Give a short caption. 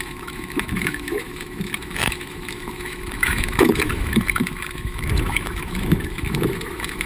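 Underwater sound heard through a submerged camera housing.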